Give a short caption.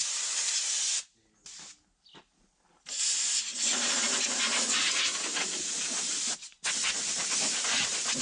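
Compressed-air blow gun hissing in long blasts as dust is blown out of a tractor's screen and radiator stack.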